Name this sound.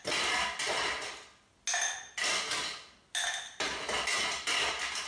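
ice cubes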